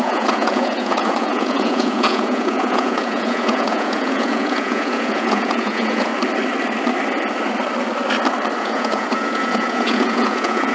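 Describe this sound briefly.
HO scale model train rolling along the track, heard from a camera riding on the train.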